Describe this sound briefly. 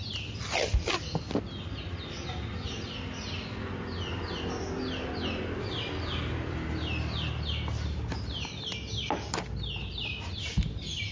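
Hands working masking tape on a car roof: a few sharp taps and clicks as the tape is handled and pressed down.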